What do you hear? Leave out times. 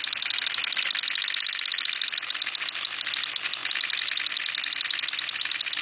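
Lego model single-cylinder engine turned by an electric fan, its plastic crank and piston parts clattering in a fast, even rhythm over the fan's low hum.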